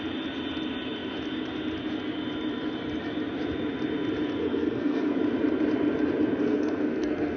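Lionel O-gauge model train running past on three-rail track: freight car wheels rolling with a steady rumble and whine. It gets louder about five and a half seconds in as the Conrail SD70MAC locomotive comes by.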